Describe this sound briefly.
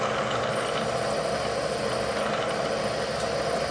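Bridgeport milling machine running under load as a twist drill cuts into a steel axle bearing hub.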